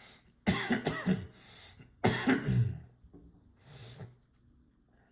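A man coughing: a quick run of coughs about half a second in, then another cough about two seconds in.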